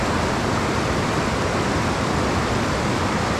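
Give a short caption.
Shallow rocky stream rushing over boulders in small rapids: a steady, unbroken rush of water.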